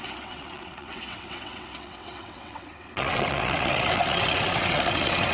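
Massey Ferguson 7250 tractor's three-cylinder diesel engine running steadily under load while it pulls a rotavator through soil. Faint and distant at first, then suddenly much louder and closer a little over two and a half seconds in.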